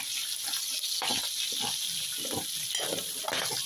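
Cubed pork, garlic and sliced onions sizzling in hot oil in a metal wok, with a metal spatula stirring and scraping against the pan several times.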